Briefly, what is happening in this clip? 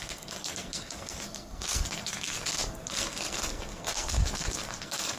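Jewellery being handled on a table: scattered light clicks, taps and rustles.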